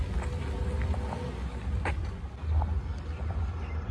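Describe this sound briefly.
Birds chirping now and then over a low, steady street rumble.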